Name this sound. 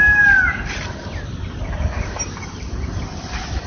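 animal call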